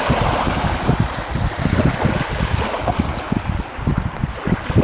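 Small lake waves breaking and washing onto the shore, with wind buffeting the microphone in irregular low rumbles.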